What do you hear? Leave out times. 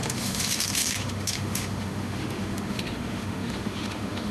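Biting into a seaweed-wrapped rice ball.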